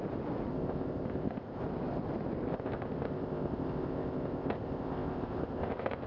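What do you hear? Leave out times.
Loud, steady rush of airflow over the microphone of a camera mounted on a model aeroplane in flight.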